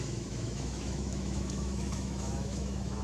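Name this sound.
engine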